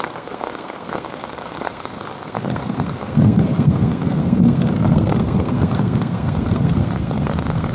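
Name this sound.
rain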